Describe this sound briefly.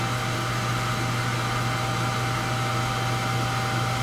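Handheld hair dryer running steadily, a constant whoosh of air with a thin steady whine. It is blowing on a freshly airbrushed plastic model to dry the paint.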